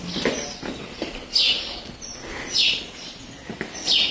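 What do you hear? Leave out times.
Footsteps of someone walking on stone paving.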